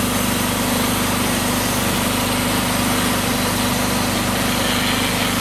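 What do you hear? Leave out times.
The small engine of a homemade band sawmill runs steadily, driving the band blade through a mesquite log.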